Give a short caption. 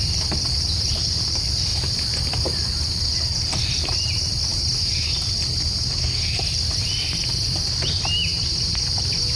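Insects trilling in a steady, shrill chorus, with short bird chirps scattered through it.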